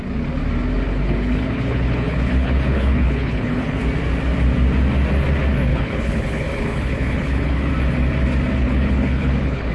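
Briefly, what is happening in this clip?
Scania CN230UB bus's nine-litre five-cylinder diesel heard from inside the saloon.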